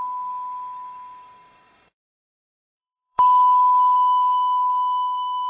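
A sine-wave test ping, a pure steady beep, fading away over a high hiss of noise-shaped 16-bit dither, then cutting off about two seconds in. After a second of silence a second ping starts sharply, ringing with many faint extra tones and dropping in level in steps, typical of 16-bit truncation distortion without dither.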